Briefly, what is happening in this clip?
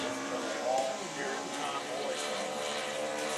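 Radio-controlled P-51 Mustang model's O.S. 95 glow engine running at steady throttle in flight overhead, its propeller note holding one even pitch.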